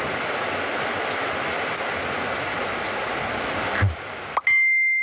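Heavy rain pouring steadily for about four seconds, then cutting off suddenly. A loud, steady high-pitched beep-like tone follows near the end.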